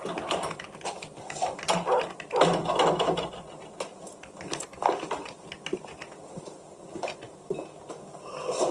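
Irregular light knocks and clicks of someone moving about a kitchen and handling things, like footsteps and a bottle or crockery being picked up and set down.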